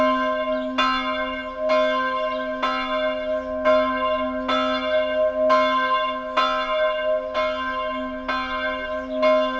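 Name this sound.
church bell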